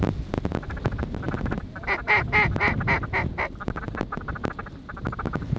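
Duck quacking: a quick run of about eight quacks about two seconds in, over a steady low rushing noise.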